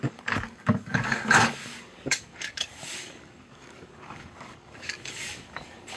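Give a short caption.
Irregular light metal clinks and knocks of hand tools and steel parts being handled at a foundation pier, with bursts of rustling and scraping.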